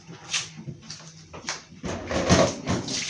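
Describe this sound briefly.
Kitchen tap water running and splashing as a wooden chopping board is rinsed in a stainless steel sink, with knocks and clatters of the board and kitchen things.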